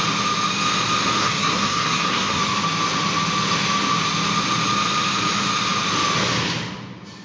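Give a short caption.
Electric core drill running steadily through concrete, a loud motor whine that slowly drops in pitch as it works.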